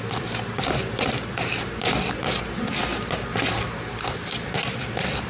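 Plastic scraper stirring and pressing a wet, sticky paste of minced beef and egg white in a plastic bowl: irregular soft taps, clicks and squelches, a few a second.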